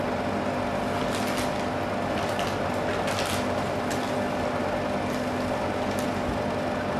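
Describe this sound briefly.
Steady machine hum holding a few fixed tones, with a handful of faint clicks scattered through it.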